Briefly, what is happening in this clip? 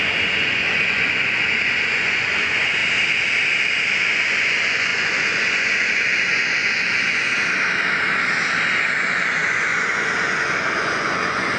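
Airliner jet engines on the airfield.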